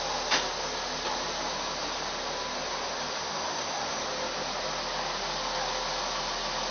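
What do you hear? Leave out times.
Renfe class 599 diesel multiple unit standing at the platform with its engine running steadily.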